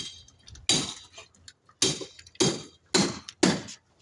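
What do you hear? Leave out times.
Footsteps on wooden dock planks.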